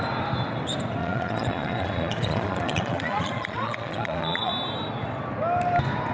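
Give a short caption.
Busy indoor volleyball hall: many voices chattering and calling, with volleyballs being struck and bouncing on the hard court and sneakers squeaking on the floor, all echoing in the large hall.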